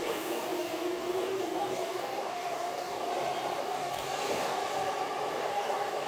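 Electric commuter train at a station, running with a steady hum of several held tones that drift slowly in pitch, over a noise of the train.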